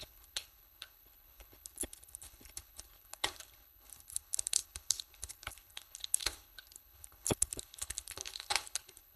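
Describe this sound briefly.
A knife cutting and carving very dry, hard soap: many crisp, irregular crunches and cracks.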